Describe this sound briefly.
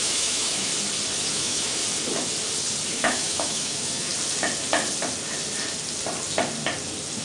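Butter melting and sizzling in a hot kadhai, a steady high hiss.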